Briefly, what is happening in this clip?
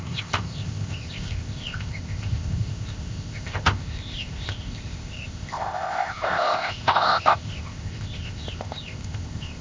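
Chickens clucking, with short calls scattered throughout and three louder bursts of calling.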